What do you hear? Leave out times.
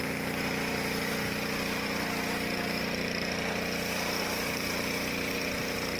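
Pressure washer running steadily while water sprays onto a car.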